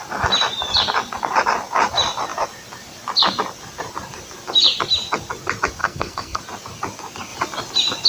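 Quick short strokes of a small metal tool scratching lines into a spray-painted sheet, coming in runs with a brief lull near the middle. Short falling bird chirps sound several times in the background.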